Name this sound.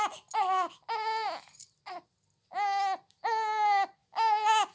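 baby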